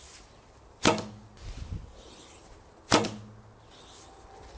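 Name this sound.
bow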